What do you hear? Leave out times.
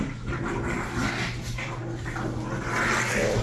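Rottweiler puppies play-fighting.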